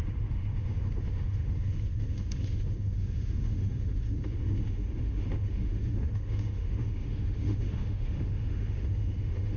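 Steady, loud low rumble of wind buffeting the microphone, with a faint hiss above it.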